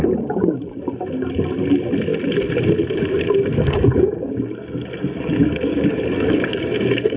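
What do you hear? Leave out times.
Underwater rumble with continuous, irregular gurgling from scuba divers' exhaled regulator bubbles.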